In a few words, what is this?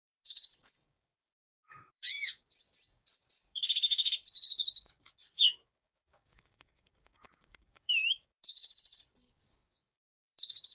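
sunbird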